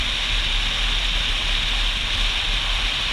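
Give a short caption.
Motorcycle accelerating.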